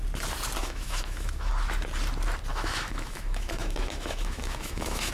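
Banknotes and a clear plastic zip-pouch cash envelope being handled, giving scattered crinkling and rustling with small clicks of the plastic as notes are pushed into the pouch.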